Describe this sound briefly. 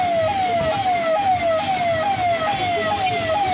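Emergency vehicle siren in a fast yelp.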